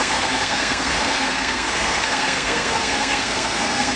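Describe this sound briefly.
PKP Intercity ED250 Pendolino electric high-speed train passing at speed. A steady high hum comes first as it nears.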